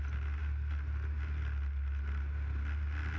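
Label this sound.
snowmobile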